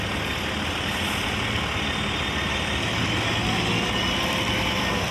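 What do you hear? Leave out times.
City transit bus pulling away and driving off.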